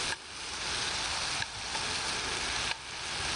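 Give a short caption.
Smoked bacon sizzling steadily in a frying pan on a gas camping stove, with a few sharp clicks as metal tongs turn the rashers.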